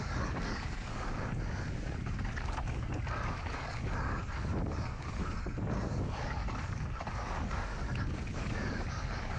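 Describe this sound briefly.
Wind buffeting the camera microphone and tyres rolling over a dirt trail as an enduro mountain bike rides downhill, with frequent quick knocks and rattles from the bike throughout.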